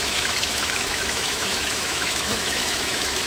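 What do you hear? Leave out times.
Small garden-pond waterfall trickling and splashing steadily.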